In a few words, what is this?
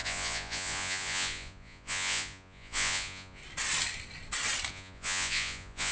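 spray can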